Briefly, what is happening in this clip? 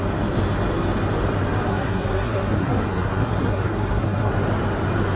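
A steady low mechanical rumble with a constant hum, unbroken throughout; no bird call stands out.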